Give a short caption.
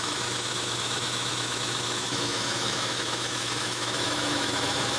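Belt grinder running with a steady motor hum while a 5160 steel knife blank is ground against a worn 36-grit belt to rough out its profile, the abrasive giving a continuous high hiss.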